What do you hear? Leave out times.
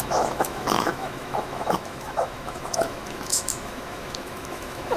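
A chihuahua gnawing on a calf neck bone: irregular clusters of crunches and clicks, with short quieter pauses between.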